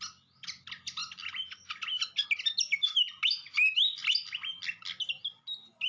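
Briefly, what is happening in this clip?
Malaysian pied fantail singing: quick runs of sharp squeaky chirps and rapid ticking notes.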